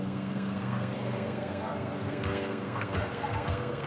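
HPI RC crawler truck's electric motor and gears whirring steadily as it drives, with a few light knocks in the second half. Voices can be heard behind it.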